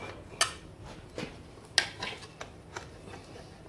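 Sharp metallic clicks and clinks of tools and fasteners being handled while the mower's engine shroud screws are taken out: two louder clicks about half a second and two seconds in, with fainter taps between.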